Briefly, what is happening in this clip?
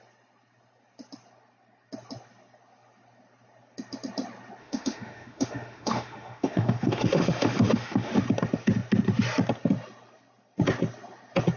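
Computer keyboard being typed on, in fast continuous runs of keystrokes.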